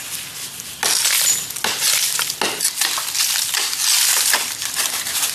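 Metal-bladed hand hoe chopping into the hard, dry earth of a termite mound, with repeated sharp strikes and the crunch of clods breaking and crumbling as the blade is levered in.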